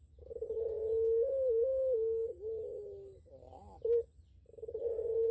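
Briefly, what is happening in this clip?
Puter pelung, a long-voiced breed of Barbary (ringneck) dove, cooing: about seven long, drawn-out coos at a steady pitch with small wavers. Each coo is opened by a short sharp note, and they follow one another with brief pauses.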